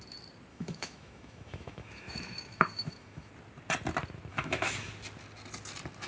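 A kitten at play: faint scattered rustles, scratches and small clicks as it paws at plastic strapping strips and a fabric cat cube, busiest just past the middle.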